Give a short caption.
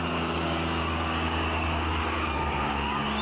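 Diesel tractor engine running loud and steady.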